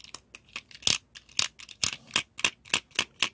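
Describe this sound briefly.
Hard plastic toy car handled by fingers close to the microphone.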